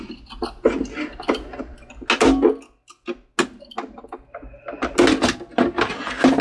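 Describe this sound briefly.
Irregular plastic clicks, snaps and knocks from wire clips and connectors being worked loose with pliers inside an old Cricut Expression cutting machine's plastic housing.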